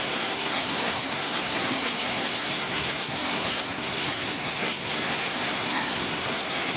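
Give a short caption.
Very heavy rain falling on a corrugated metal roof: a dense, steady hiss with no letup.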